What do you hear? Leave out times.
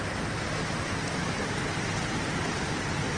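Steady bubbling and splashing of water from the aeration in a row of aquarium tanks, with a faint low hum underneath.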